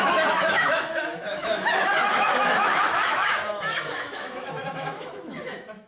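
A group of people laughing together, many voices overlapping, fading out and stopping near the end.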